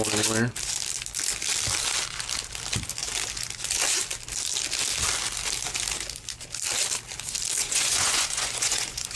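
Foil trading-card pack wrappers crinkling and tearing as packs are ripped open by hand, in repeated bursts of bright crackle.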